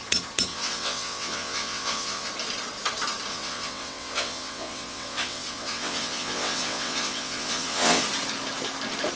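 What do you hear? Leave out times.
A hammer taps a steel kitchen-knife blade in two quick runs of ringing strikes, straightening it so it lies true. After a quieter stretch of light scraping.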